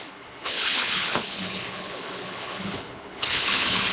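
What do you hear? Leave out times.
CNC plasma cutter torch cutting steel plate at 28 amps.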